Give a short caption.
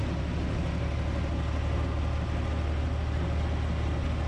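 UTB Universal 445 DT tractor's diesel engine running steadily at a constant speed, heard from inside the cab.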